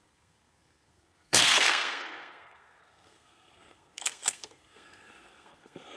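A single .22 LR shot from an FN Browning Trombone pump-action rifle about one and a half seconds in: a sharp crack with a short echo trailing off. A few seconds later comes a quick run of sharp metallic clicks as the pump slide is worked to eject the case and chamber the next round, followed by softer, fainter noise.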